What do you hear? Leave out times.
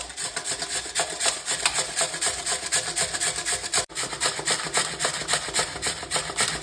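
Whole carrots being grated on a hand grater.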